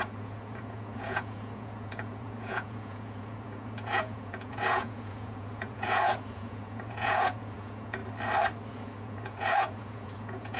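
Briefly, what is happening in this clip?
Fret ends of a Greco SA-64-60 semi-acoustic being dressed with a small hand file.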